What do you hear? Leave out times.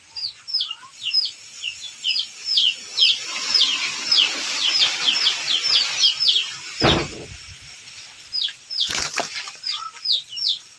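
Chickens fighting, a hen against a small rooster.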